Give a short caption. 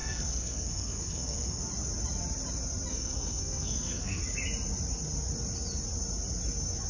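A steady, high-pitched chorus of insects, with short bird chirps now and then, over a low rumble.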